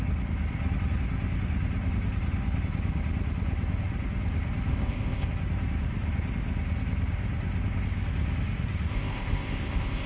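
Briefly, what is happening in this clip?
Dynaplug Mini 12-volt air compressor, wired to a motorcycle battery, running steadily with a high whine as it pumps up a motorcycle tyre.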